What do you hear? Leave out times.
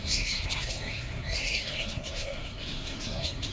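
A flock of caged budgerigars chirping and chattering, with many short warbled chirps overlapping continuously.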